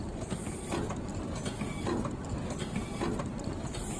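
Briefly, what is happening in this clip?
Sheet-fed die cutting and carton converting machine running.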